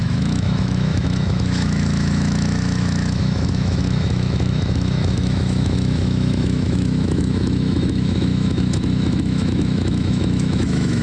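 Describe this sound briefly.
Engine of a six-wheel Craftsman garden tractor running steadily under load as it climbs a hill, its note shifting a few times.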